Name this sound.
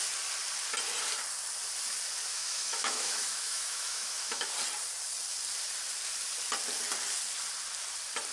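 griddle frying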